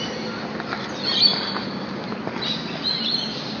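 Birds chirping: two short runs of high chirps, about one and a half seconds in and again near the end, over a faint steady outdoor hiss.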